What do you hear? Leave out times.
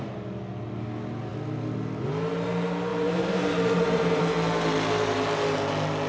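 Drag-racing dragster's V8 engine running.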